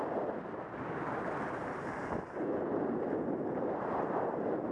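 Steady rush of wind over a helmet camera's microphone during a ski descent, mixed with skis running over firm groomed snow, with a brief dip in level about two and a half seconds in.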